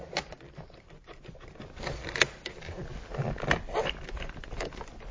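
Plastic door trim strip and its metal retaining clip being handled and worked loose from a BMW F10 rear door panel, giving irregular small clicks and taps over a low rustle of handling, the sharpest click about two seconds in.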